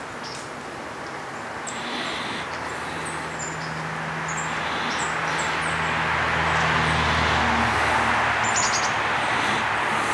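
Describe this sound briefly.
Outdoor ambience: small birds chirping in short, scattered calls over a steady rushing noise that swells and fades.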